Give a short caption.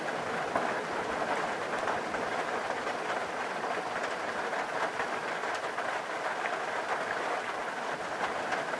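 Heavy storm surf from a typhoon breaking on rocks and churning white water, a steady rush of noise with no single crash standing out.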